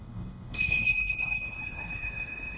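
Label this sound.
tingsha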